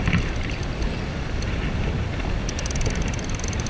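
Conventional fishing reel ticking rapidly in spurts as line is cranked in under the weight of a heavy fish, over a low rumble of wind and water. A single knock sounds about a third of a second in.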